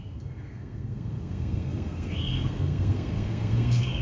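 A low rumble that slowly swells over the few seconds, peaking near the end, with a few short high chirps near the start, about halfway through and at the end.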